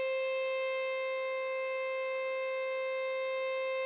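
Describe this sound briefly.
American Signal Corporation T-121 Tempest eight-horn omnidirectional outdoor warning siren sounding its loud steady alert tone: one held pitch, rich in overtones, that neither rises nor falls. It is the alert signal, sounded for the system's monthly test.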